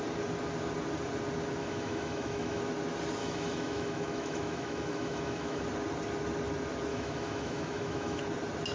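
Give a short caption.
Metal cookware clinking a handful of times: a spoon set down, a glass lid put on a steel wok, a stock-pot lid handled, each a short sharp clink. Under them, a steady mechanical hum from a kitchen appliance or fan.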